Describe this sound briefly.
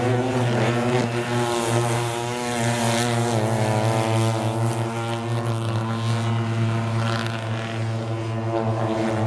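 Mini speedway motorcycles racing, their engines running hard without a break, the pitch rising and falling as the riders go round the bends and down the straights.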